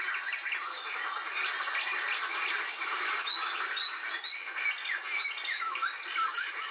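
A dense chorus of many birds chirping and chattering at once, a steady mass of short calls, with a few sliding whistled notes about three quarters of the way through.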